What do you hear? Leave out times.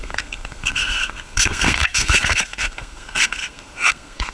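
Handling noise on a small camera.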